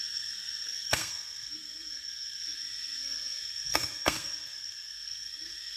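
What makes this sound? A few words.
paintball gun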